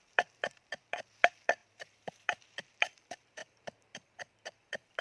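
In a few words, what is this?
pestle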